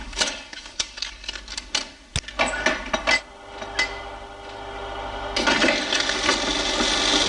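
Motion-picture film machine being handled and started: a string of sharp mechanical clicks and clacks as film is threaded through its gate and sprockets. About five and a half seconds in, its motor starts and runs with a steady mechanical whirr.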